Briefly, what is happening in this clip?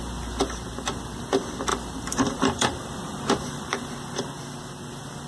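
Tuner knob of a 1973 Toshiba C321 hybrid tube/transistor colour TV being turned by hand.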